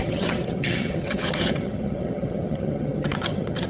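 Paper model pistol being worked by hand: its paper slide is pulled back, giving a few light clicks and short bursts of paper crinkling and rustling.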